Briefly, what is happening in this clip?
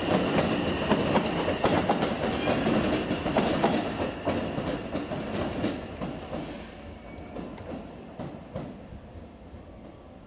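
JR West 225 series electric train running over turnouts and rail joints.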